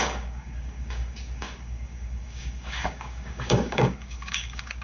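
Light clicks and taps of small metal parts being fitted by hand into a rivet hole in a thin aluminium skin, sharpest in a few quick clusters about three and a half to five seconds in.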